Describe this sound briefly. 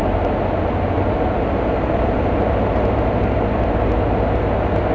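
Cessna 152's four-cylinder Lycoming O-235 engine and propeller, a loud, steady drone heard inside the small cockpit in flight.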